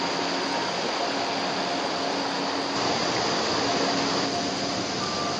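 Clear mountain stream rushing over granite boulders in shallow rapids, a steady even rush of water.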